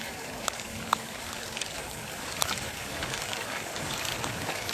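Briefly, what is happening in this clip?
Wind on the microphone and a steady rolling rumble while riding along a tarmac footpath, with scattered sharp clicks and rattles.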